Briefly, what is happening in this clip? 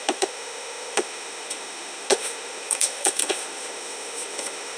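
Scattered, irregular clicks of a computer keyboard and mouse, about a dozen sharp taps over a faint steady hum.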